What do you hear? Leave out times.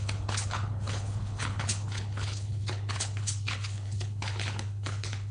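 Tarot cards being handled and shuffled, a quick irregular run of light clicks and snaps, over a steady low hum.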